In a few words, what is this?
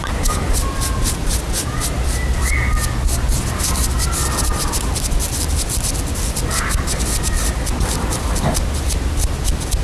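makeup brush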